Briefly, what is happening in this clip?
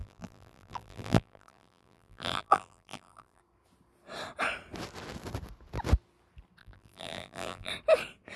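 A person's stifled, breathy laughter: several short bursts of snickering separated by quiet pauses.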